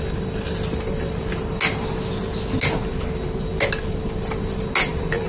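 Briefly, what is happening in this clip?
Metal spoon clinking against a glass jar while scooping out sticky sourdough starter.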